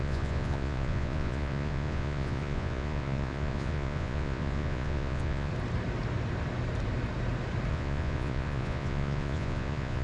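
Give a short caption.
Steady drone of a boat motor over open water.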